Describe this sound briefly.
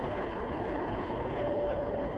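Airbus A380-861's four Engine Alliance GP7200 turbofans at taxi power: a steady jet rumble and hiss.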